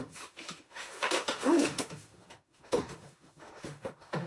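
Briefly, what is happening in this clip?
Flat-pack furniture panels and cardboard packaging being handled: irregular knocks, scrapes and rustles as boards are lifted out of the carton and set down on the floor.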